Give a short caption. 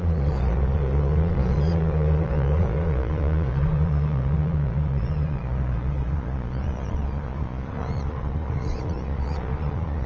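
A steady, loud low rumble.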